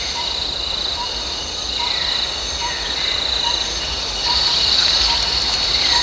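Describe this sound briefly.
Steady chorus of trilling insects, an even high-pitched drone.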